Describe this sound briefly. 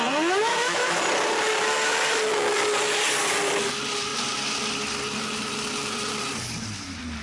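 The turbocharged 20B three-rotor rotary engine of a Mazda6 SP drag car, heard from inside the car, idling and revving hard in several cut-together stretches, its pitch climbing and falling repeatedly.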